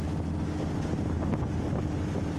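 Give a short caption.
Passenger tour boat's engine running at a steady, unchanging drone under way, with water rushing past the hull.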